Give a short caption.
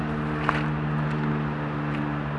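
Steady low hum of a running vehicle engine.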